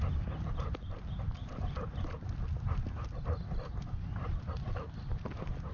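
A Labrador retriever panting in a quick, even rhythm, heard close up through a camera mounted on its back. A steady low rumble runs underneath.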